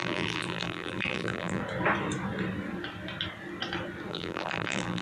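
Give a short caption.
Besan-batter-coated pea-pod fritters deep-frying in hot oil: a steady sizzle with scattered sharp pops and crackles, a few of them louder.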